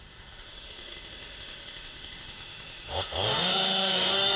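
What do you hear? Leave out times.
Stihl 500i fuel-injected two-stroke chainsaw idling.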